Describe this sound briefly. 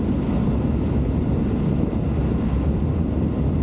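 Triumph Tiger motorcycle under way at a steady pace: engine running under a dense low rumble of wind and road noise, with a steady low hum.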